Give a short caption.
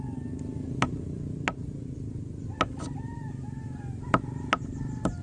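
Chickens clucking and calling throughout, over a low steady hum. Sharp taps sound as engorged ticks are crushed on concrete.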